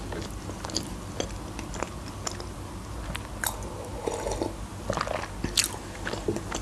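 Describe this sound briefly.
A person chewing and biting a cream-filled eclair, with scattered short clicks and small crunches from the mouth.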